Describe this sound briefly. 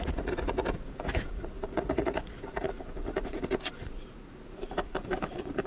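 Screwdriver turning out small machine screws from the reed-switch bank of a Yamaha CS-80 keybed.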